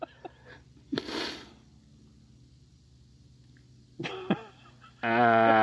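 Human vocal sounds, not words: a sharp breathy burst like a sneeze about a second in. Near the end comes a short vocal sound, then a loud held voiced note at a steady pitch.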